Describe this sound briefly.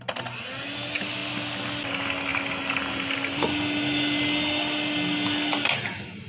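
Electric hand mixer running with its beaters in a pot of thick haleem, mashing it smooth.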